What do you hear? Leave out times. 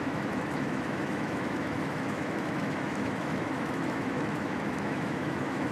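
Steady machine ambience in a car-body paint booth.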